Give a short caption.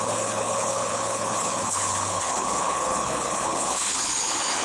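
Hydraulic pump motor of a QC12Y-4x2500 hydraulic plate shear running steadily with a constant hum, the machine switched on but not cutting.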